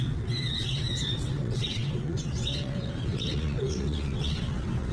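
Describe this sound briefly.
Small caged parrots chirping and squawking in many quick, high-pitched calls, over a steady low hum.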